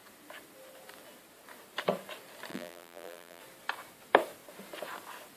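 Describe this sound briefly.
Five-week-old kittens scampering and play-fighting on a wooden floor: irregular light taps and scrabbles of paws and claws.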